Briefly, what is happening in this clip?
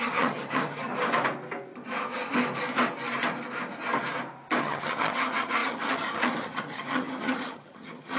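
Grill grate in a charcoal smoker's side firebox being scraped clean of charred residue: quick rough scraping strokes in runs, broken by three short pauses.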